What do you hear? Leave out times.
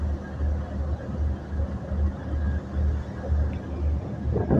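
A boat's engine running with a steady low drone, with wind buffeting the microphone.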